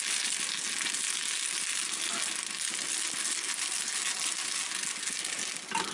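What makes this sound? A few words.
frying food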